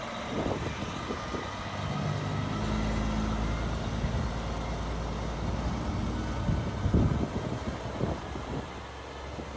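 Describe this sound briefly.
Diesel engine of a Kenworth road-train prime mover hauling cement tanker trailers, running as the truck moves off.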